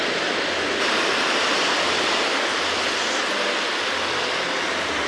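Steady rush of small surf washing onto a sandy beach.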